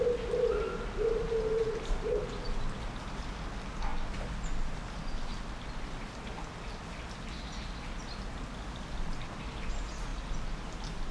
Brussels, Avenue Molière, light rain, birds and a plane
Its sometimes even more beautiful when nothing happens..
PCM-D50, SD-MixPre, Rode NT4.
Forest, Belgium, 2 August